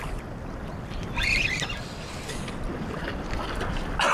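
Steady wind noise on the microphone with choppy water lapping at the shore, and a brief burst of noise about four seconds in.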